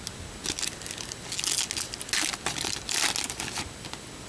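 Foil trading-card pack wrapper being torn open and crinkled. A run of crackling tears starts about half a second in, with two loud rips near the middle.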